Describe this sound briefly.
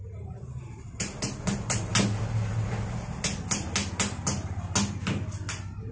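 Hand tools chipping at a concrete floor.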